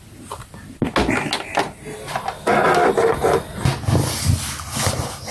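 A sharp knock about half a second in, followed by rustling and shuffling handling noise and a few soft low thumps, as of someone moving about and settling in front of the camera.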